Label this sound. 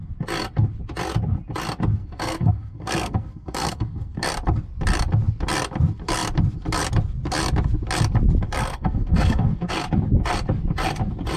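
ratchet wrench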